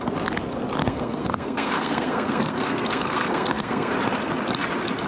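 Footsteps on bare lake ice, a steady run of short crunches and clicks, with a plastic ice-fishing sled scraping along the ice behind. About one and a half seconds in, a hissing scrape grows louder.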